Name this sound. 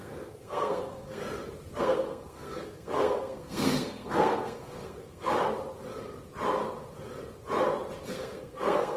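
breathing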